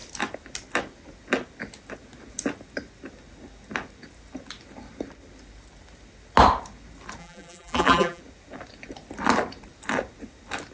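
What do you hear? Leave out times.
Close-miked chewing of soft berry mochi with a cream filling: irregular sharp mouth clicks and smacks right at the microphone.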